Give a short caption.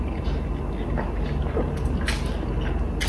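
Close-miked eating of stir-fried instant noodles.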